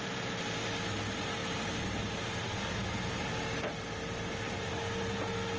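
Off-road vehicle engine running steadily, with a steady whine over it.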